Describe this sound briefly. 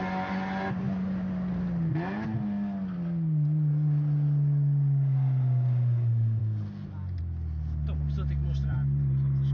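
Fiat Punto 75 ELX's four-cylinder petrol engine running with no mufflers on the exhaust, loud inside the cabin as the car is driven. The revs climb and drop back several times.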